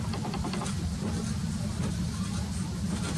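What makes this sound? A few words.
pastel stick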